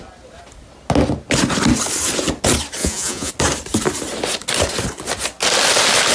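A cardboard shipping box being torn open by hand, with a loud ripping noise at the start and a few knocks as the flaps are handled. Near the end the crumpled kraft packing paper inside rustles loudly.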